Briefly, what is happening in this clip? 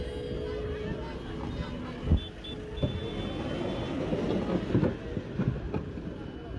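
A JCB backhoe loader's engine runs with a steady droning tone as it works close by, under the chatter of a crowd.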